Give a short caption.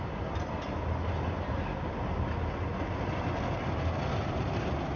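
Modern low-floor electric tram running along a city street, a steady low rumble of wheels on rail mixed with general street noise.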